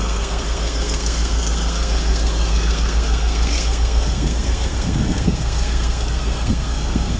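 BMW E36 engine idling steadily.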